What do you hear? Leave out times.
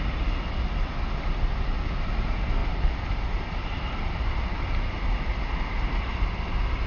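Steady rush of wind and river water around a fishing kayak.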